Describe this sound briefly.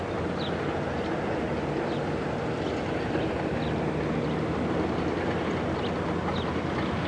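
An assault boat's motor running with a steady, even drone.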